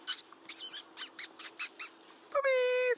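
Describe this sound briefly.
Puppies yipping during rough play: a string of short, high yips.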